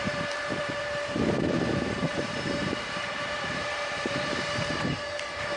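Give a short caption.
Bombardier TRAXX Class 185 electric locomotive running light at low speed.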